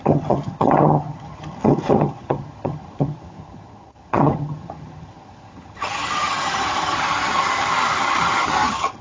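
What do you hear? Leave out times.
A hammer driving nails into fir floorboards in two quick runs of about a dozen blows each, with a few slower, heavier knocks between them.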